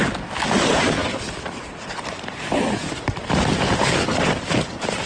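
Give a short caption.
Rustling and bumping of backpacks and nylon stuff sacks being handled and packed, with footsteps on dry grass.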